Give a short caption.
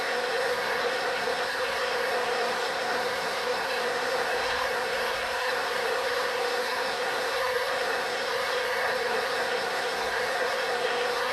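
Vertical milling machine running with a quarter-inch four-flute end mill turning at 300 RPM: an even, unchanging mechanical hum with a steady tone.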